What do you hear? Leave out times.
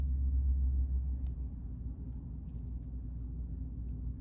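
Handling noise from fingers turning a small plastic miniature on its plastic dial base: faint, scattered small ticks and rubs.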